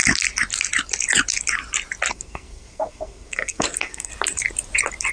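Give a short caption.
A cat chewing food close to the microphone.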